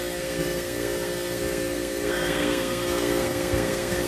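Steady low electrical hum made of a few constant tones, with faint soft rustles above it.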